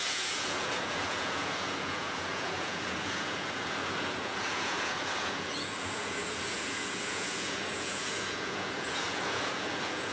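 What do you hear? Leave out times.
Aurizon grain train hopper wagons rolling past at close range: a steady rush and rattle of steel wheels on rail, with a thin high wheel squeal.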